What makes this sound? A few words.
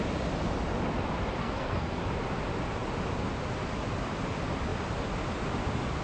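waterfall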